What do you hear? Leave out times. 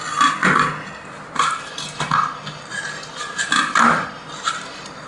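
Hand kneading rice-flour dough in a stainless steel plate: irregular pressing and scraping of the dough and hand against the metal, with a handful of louder strokes.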